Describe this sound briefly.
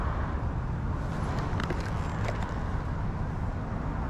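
Road and traffic noise heard from a moving Talaria Sting R MX4 electric dirt bike: a steady, low rushing noise with cars around.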